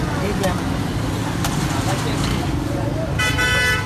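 Busy street noise with traffic rumble and background voices, a few light clicks, and a vehicle horn tooting for about half a second near the end.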